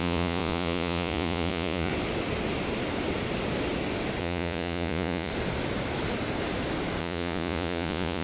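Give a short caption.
Flooding river: muddy floodwater rushing past in a loud, steady torrent, with water spilling over a wall.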